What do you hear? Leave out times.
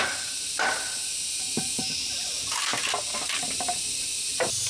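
Machete chopping into bamboo poles.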